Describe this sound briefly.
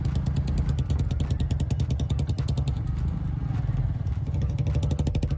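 A 110cc single-cylinder motorcycle engine running steadily as the bike is ridden off-road.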